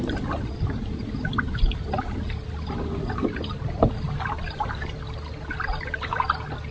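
Water lapping and trickling against a bass boat's hull, with scattered small knocks and clicks. A faint steady hum runs for a few seconds in the middle.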